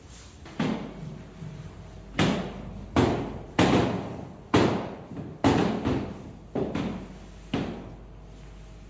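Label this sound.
thuds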